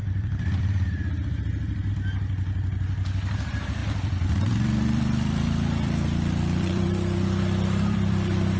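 Four-wheeler ATV engine running at low revs, then revved up about four seconds in and held higher, the wheels churning through muddy water.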